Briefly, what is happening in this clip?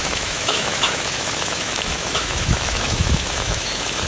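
Pomfret pieces frying in oil and onion–chilli masala in a pan over a wood fire: a steady sizzle full of fine crackles.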